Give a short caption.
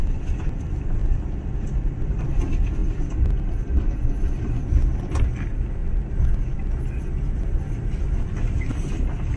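Cabin noise inside an Airbus A330-300 taxiing: a steady low rumble from its Rolls-Royce Trent 700 engines at taxi power and the aircraft rolling over the apron, with a few faint clicks and rattles.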